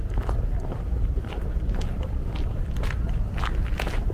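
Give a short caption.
Footsteps on a paved path, a string of short irregular clicks and scuffs over a steady low rumble, with faint voices of people in the distance.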